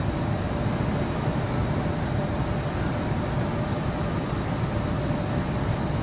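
Steady hum and noise of factory machinery on a car-body dip-coating line, with a faint steady tone over it.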